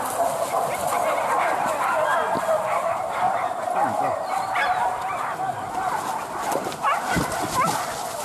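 A pack of hunting dogs barking and yelping together, many voices overlapping into a continuous chorus. Two louder yelps stand out near the end.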